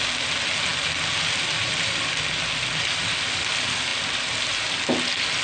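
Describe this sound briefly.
Chopped onions, tomatoes and green chillies sizzling steadily in ghee in a nonstick frying pan, stirred with a wooden spatula.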